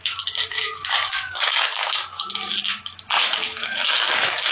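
Foil wrapper of a baseball card pack being torn open and crinkled in the hands, a run of crackling rustles that grows louder in the second half.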